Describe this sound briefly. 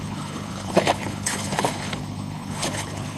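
A steady low motor hum, like an engine running, with scattered sharp clicks, knocks and scrapes over it.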